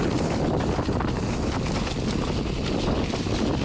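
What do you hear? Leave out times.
Maxxis mountain-bike tyres rolling fast down a leaf-covered dirt singletrack: a loud, steady rumble of tread on ground with scattered small ticks, mixed with wind rushing over the microphone.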